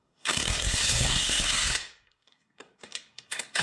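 Half-inch cordless brushless impact wrench hammering in one burst of about a second and a half, then several separate sharp clicks and knocks.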